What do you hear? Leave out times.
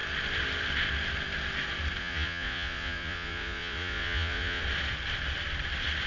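Wind buffeting the action camera's microphone while riding, over the muffled, steady running of a Honda off-road motorcycle's engine.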